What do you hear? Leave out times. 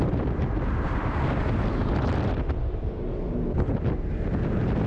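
Car running with a heavy low rumble, with wind buffeting the microphone.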